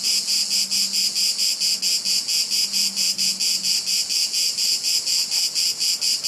Gravedona Provinz Como, Italien - Zikadengesang